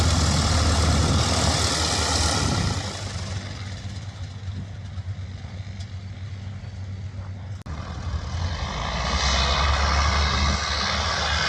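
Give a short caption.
Single-engine propeller light aircraft's piston engine running at taxi power with a steady low hum.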